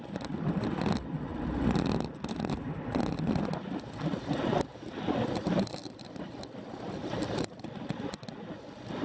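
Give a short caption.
Wind buffeting a bike-mounted camera's microphone, mixed with tyre and road noise from a road bike rolling at about 21 mph.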